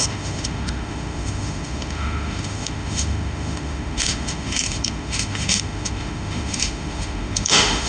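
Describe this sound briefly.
Hard plastic EAS golf security tags being handled and set down on a desk.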